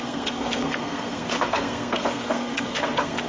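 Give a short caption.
Baby squirrel suckling milk from a syringe tip.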